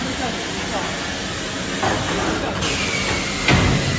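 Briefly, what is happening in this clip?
Machinery noise from a PVC ball moulding line: a hiss that cuts in and out, a few sharp knocks, and a high whine that slowly falls in pitch.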